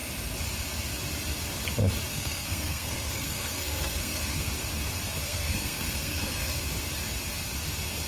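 Steady background hiss with a low hum underneath, and a short spoken "oh" about one and a half seconds in.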